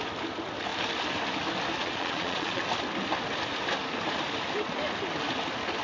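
Water gushing steadily from a tubewell's outlet pipe into a brick tank, with splashing as people bathe in the flow.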